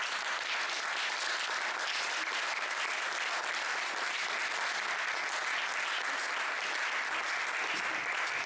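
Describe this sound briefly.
Audience applauding.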